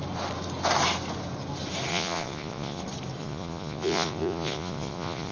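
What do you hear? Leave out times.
Chopsticks stirring live freshwater crabs and coarse salt in a metal basin.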